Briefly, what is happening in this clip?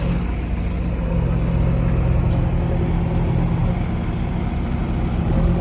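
JCB backhoe loader's diesel engine running steadily close by, a low, even engine note.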